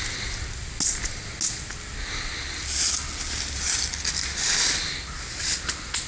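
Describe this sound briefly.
Rustling and crunching in dry fallen leaves as a log is handled and set down.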